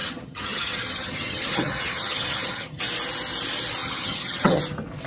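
Aerosol can of cooking spray hissing as it coats a pan: a long steady spray, broken briefly twice, about half a second in and about three seconds in, that stops near the end.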